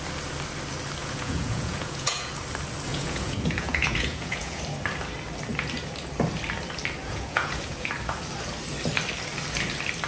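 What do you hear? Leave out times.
Prawn-batter fritters (penaram udang) deep-frying in a pan of hot oil.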